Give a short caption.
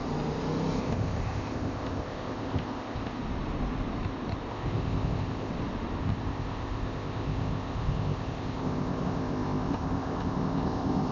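Yamaha MT-07's 689 cc parallel-twin engine running at road speed in a road tunnel.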